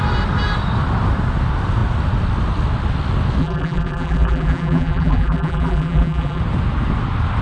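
Steady road and wind rumble from a car travelling at about 78 km/h on an expressway. A vehicle horn is sounding as it begins and stops about half a second in.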